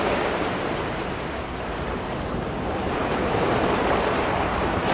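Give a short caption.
Sea surf washing and breaking.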